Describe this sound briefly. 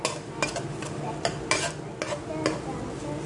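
A utensil stirring chopped garlic and onion in oil in a nonstick pot, clicking and scraping against the pan in irregular knocks, with a faint frying sizzle. A steady low hum runs underneath.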